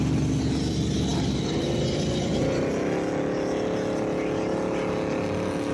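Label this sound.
vehicle engine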